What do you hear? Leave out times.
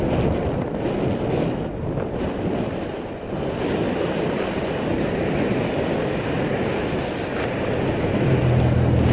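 Wind rushing over the microphone of a camera on a moving bicycle, mixed with tyre and road noise.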